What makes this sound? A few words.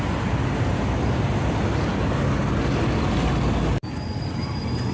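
road traffic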